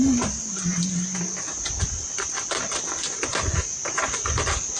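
Paper wrapping of a parcel crackling and rustling in short irregular bursts as hands work at it, over a steady high-pitched cricket trill. A person hums a low note for the first second or so.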